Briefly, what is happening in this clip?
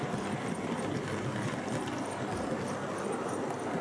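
7mm-gauge model steam locomotive and coach running steadily along the track, with the rolling rumble and clatter of wheels on rail.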